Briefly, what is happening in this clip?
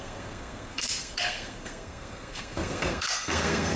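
Metal knocks and clinks as an RE7R01A automatic transmission case is turned over and set down on the workbench.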